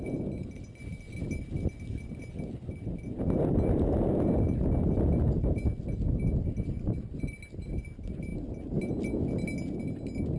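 Wind buffeting the camera microphone in gusts, loudest about three and a half to five and a half seconds in, over the rustle of footsteps through dry grass and brush. A faint steady high tone runs underneath.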